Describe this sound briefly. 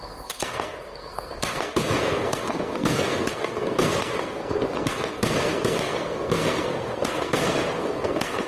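PXB202C multi-shot firework cake firing.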